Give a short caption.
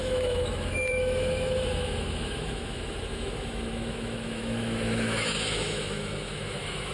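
Street traffic and road noise picked up by a camera on a moving bicycle: a steady low rumble.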